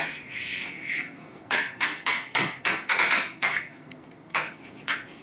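Chalk drawing on a blackboard: a longer scraping stroke near the start, then a quick run of short strokes and taps as lines are drawn, with two more taps near the end.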